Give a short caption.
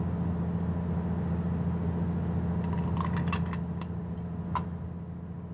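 Metal parts of a Suzuki 40 hp outboard's gearbox clinking as they are handled and fitted together by hand: the propeller shaft, its bevel gear and the clutch dog.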